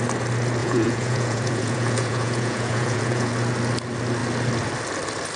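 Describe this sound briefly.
A steady low machine hum over a hiss.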